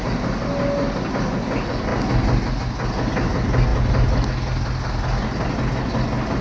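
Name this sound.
tractor engine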